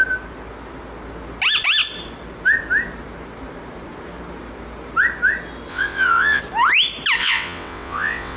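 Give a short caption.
Indian ringneck parakeet giving short whistled chirps, many in quick pairs that rise and fall.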